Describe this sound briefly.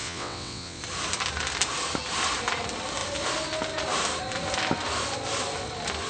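Fresh tea leaves being pan-roasted in a wok, stirred and pushed around the metal by a gloved hand: a steady dry rustling and scraping with scattered small clicks.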